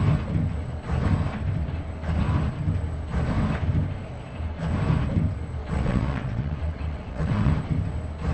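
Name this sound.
robot arm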